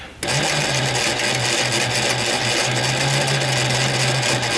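Juki DDL-8700 industrial lockstitch sewing machine driven by a Reliable SewQuiet 6000SM servo motor, running at very slow speed without fabric and with no oil in the machine. It starts about half a second in and then runs steadily, with a low hum under the mechanical clatter.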